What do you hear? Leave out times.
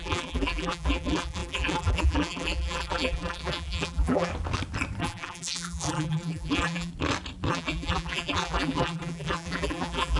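Close-miked crunching and chewing of a crispy fried Monte Cristo sandwich dipped in sauce.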